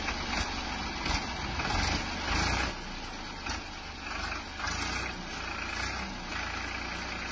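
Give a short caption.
Tractor diesel engine running under heavy load with its front end reared up and the rear tyres churning sand.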